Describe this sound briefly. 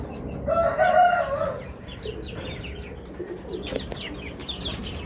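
Rampuri Aseel pullet shifting and flapping its wings on a wire-mesh cage, with scattered rustles and clicks of feathers and wire.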